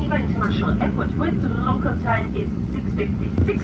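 Talking that is not made out, over the steady low drone of a Boeing 777 airliner cabin on the ground.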